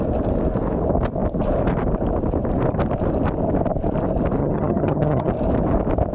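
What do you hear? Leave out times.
Wind buffeting the microphone of a camera moving at speed, a steady heavy rumble with frequent short clatters and rattles throughout.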